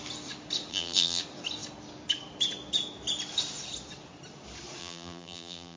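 Baby macaque crying to nurse: a rapid run of short, high-pitched squeals that stops about three and a half seconds in.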